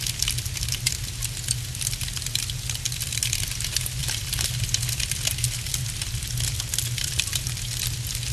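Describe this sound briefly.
Wood fire crackling steadily with many small snaps and pops, over a low, even rumble.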